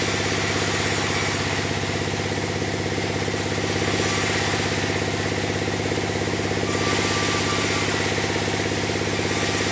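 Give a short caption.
Sawmill bandsaw running steadily as timber is sawn into beams.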